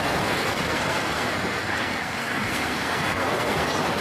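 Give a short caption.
Sea surf washing steadily against a breakwater, with a few short bird calls now and then.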